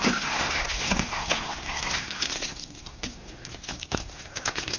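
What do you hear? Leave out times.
A wet dog getting out of a plastic kiddie pool.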